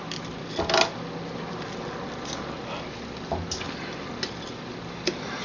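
Steel tongs and a long meat fork handling a hot roast turkey on a wire roasting rack in a metal pan: a few light clicks and scrapes, the loudest about half a second in.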